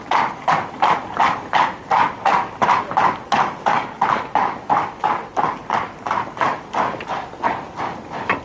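Hooves of a pair of carriage horses clip-clopping on a street in a steady rhythm, about three strikes a second, fading as the horse-drawn carriage moves away.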